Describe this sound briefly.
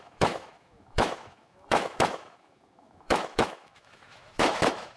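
Rapid pistol fire during a practical-shooting stage: about two dozen shots, mostly in quick pairs.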